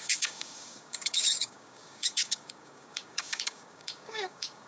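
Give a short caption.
Uneven run of sharp tongue clicks and kissing smacks.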